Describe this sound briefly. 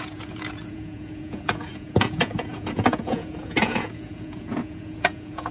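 Disposable plastic petri dishes being handled: a plastic bag rustling and the dishes clicking and clattering against each other and the bench in scattered bursts, over a steady low hum.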